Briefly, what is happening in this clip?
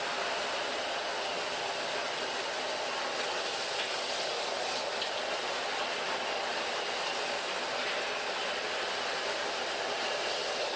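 A wok's gas burner gives a steady rushing noise while food sizzles in the wok and a metal ladle stirs it, with a few light clinks of ladle on wok.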